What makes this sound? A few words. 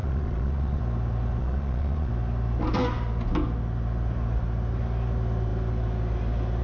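excavator engine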